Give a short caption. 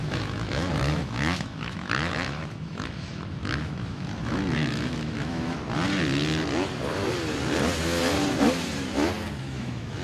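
Motocross bike engines revving hard and easing off again and again as the bikes lap a supercross track and take its jumps.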